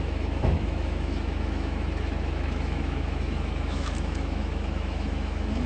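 Steady low rumble of an idling vehicle engine, with a single thump about half a second in.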